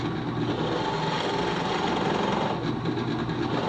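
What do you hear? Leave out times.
Drill press running steadily while its 1 3/8-inch Forstner bit bores a shallow flat-bottomed recess, about a quarter inch deep, into a pine blank.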